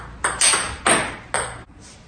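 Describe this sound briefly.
Table tennis ball clicking off rubber paddles and the table in short exchanges: short serves answered by hard attacking backhand receives. Sharp, irregular clicks.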